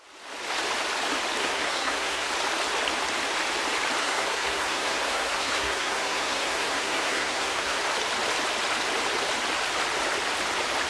Soundscapes > Nature
water-in-stream-16801
relaxing water flowing through a stream
liquid, relaxing, water